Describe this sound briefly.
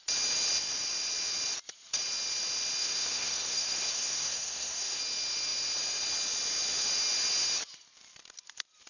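Wood lathe running with the workpiece spinning free and nothing cutting: a steady hiss with a thin high whine. It is cut off abruptly a few times.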